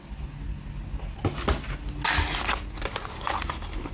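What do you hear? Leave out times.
Scattered light clicks and crinkles of a thin white plastic packaging tray being flexed as a die-cast model fire engine is worked out of it.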